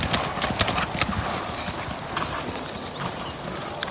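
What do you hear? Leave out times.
Hoofbeats of a ridden grey Arabian horse moving off over grass.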